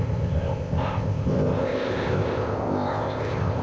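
Two drag-racing cars, a Corvette among them, launching off the starting line: their engines rise in pitch from about a second in as they accelerate hard away down the strip.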